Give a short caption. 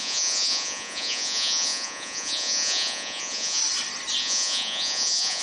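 A dense chorus of many small songbirds chirping and twittering without pause, short high notes overlapping one another throughout.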